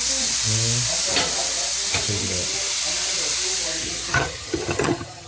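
Ground sausage sizzling in an electric griddle multi-cooker, with a few sharp clicks. A clatter comes about four seconds in as the glass lid is set on, and the sizzle then turns much quieter.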